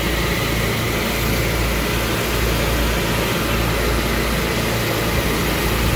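Champion inverter generator's engine running steadily under load, powering all ten household circuits through the transfer switch.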